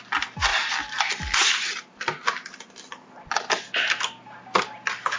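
RAM kit's cardboard box and plastic packaging handled during unboxing: the box lid sliding open, rustling and scraping, with sharp plastic clicks as the memory sticks are taken out.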